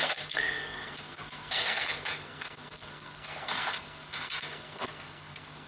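Light clicks, taps and a few short rustles of a smartphone LCD display module and its flex cable being handled and set down on a work mat.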